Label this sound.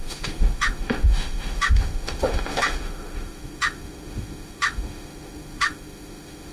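clock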